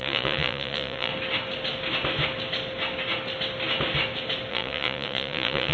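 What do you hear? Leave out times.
Automated pouch-converting machinery running: a dense, irregular clatter of small clicks and ticks over a faint steady hum.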